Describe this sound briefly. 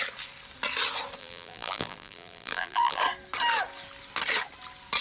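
Metal spatula scraping and stirring snails in a steel wok, a dozen or so irregular scrapes against the pan over the steady sizzle of the snails frying in lemongrass paste.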